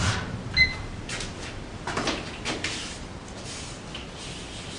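Workshop handling noises from tools and a plastic epoxy bucket: a sharp knock at the start, a short metallic ping about a second in, then scattered light clatters and scrapes.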